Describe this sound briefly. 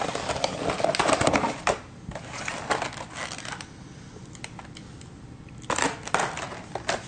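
A cardboard model-aircraft box and its plastic packaging being opened and handled.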